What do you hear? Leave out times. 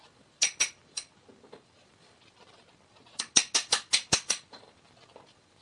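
Claw hammer tapping nails in a wooden seat board, in six quick bursts of five to seven light taps each.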